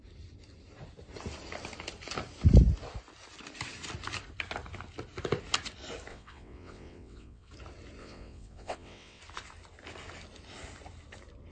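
A dog nosing through the folded pages of a paperback book and chewing the treats it finds: paper rustling and crinkling with chewing, starting about a second in and fainter in the second half. A low thump a little over two seconds in is the loudest sound.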